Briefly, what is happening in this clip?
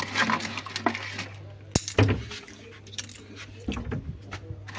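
Kitchen utensils and containers being shifted about on a cupboard shelf: scattered knocks and clinks of steel and plastic, with two longer stretches of rustling, over a low steady hum.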